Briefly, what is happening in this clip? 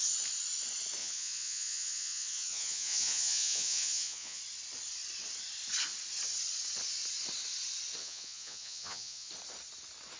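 Compressed air hissing out of a homemade four-tire inflate/deflate hose system after its rear air chuck is pulled off the tire valve. The chuck has no shut-off (blow-by), so air bleeds from the other three tires through the open end.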